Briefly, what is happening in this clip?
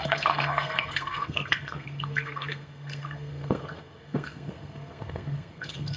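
Water and spices simmering in a pressure cooker, bubbling and sloshing, under a steady low hum.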